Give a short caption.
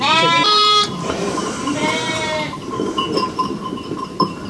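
Sheep and lambs bleating: four separate calls.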